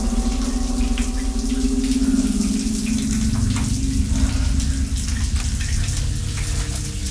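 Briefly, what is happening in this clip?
Shower water running steadily and spattering in a tiled shower stall, over a low steady hum.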